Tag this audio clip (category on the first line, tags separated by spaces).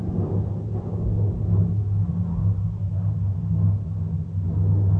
Sound effects > Vehicles
aeroplane aircraft airplane aviation engine flight flying jet jumbo pilot plane